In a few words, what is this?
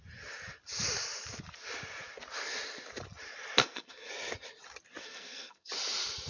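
breathing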